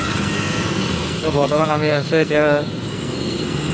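Motor scooter engine running with a steady low hum. A man's voice speaks briefly over it in the middle.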